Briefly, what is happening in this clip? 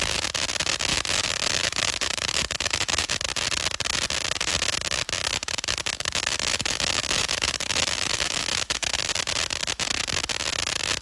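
Golden Triangle ground fountain firework burning: a steady hiss of spraying sparks thick with rapid crackling.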